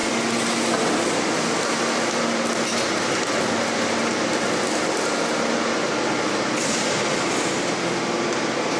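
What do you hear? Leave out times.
Large hydraulic forging press running during hot forging: a steady, loud mechanical din with a faint low hum and a few light clicks.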